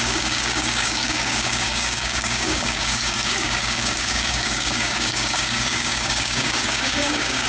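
Floured chicken wings deep-frying in vegetable oil in a Fry Daddy electric deep fryer: a steady bubbling sizzle with fine crackling. The oil is still bubbling at a good pace, the sign that it is holding its frying temperature.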